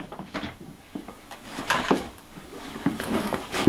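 A closet door opening and a backpack being taken out and handled: a string of short knocks, clicks and rustles, the sharpest knock just before the end.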